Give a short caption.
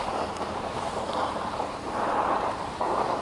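Steady wind noise on the microphone, with a few faint clicks.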